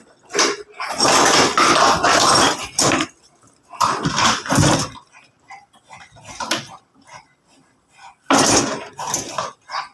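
Wire cage and plastic litter tray rattling and clattering as a cat thrashes against them during a seizure. It comes in three bouts, the longest about two seconds, with a few single knocks between.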